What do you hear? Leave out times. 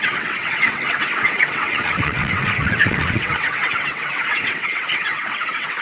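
A large flock of 26-day-old broiler chickens calling all at once, many overlapping calls merging into a steady din.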